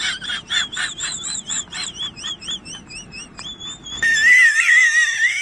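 Kitten making high-pitched cries: a quick run of short, quavering mews, about four or five a second, then, after a cut, a longer wavering high cry.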